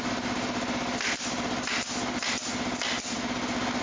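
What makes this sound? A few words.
air compressor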